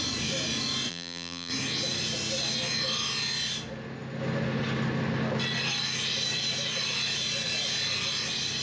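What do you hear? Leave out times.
Motor-driven grinding wheel sharpening the edge of a large steel knife: a loud, harsh, steady grinding.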